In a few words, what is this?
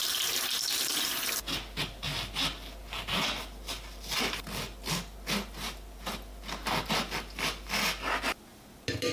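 water tap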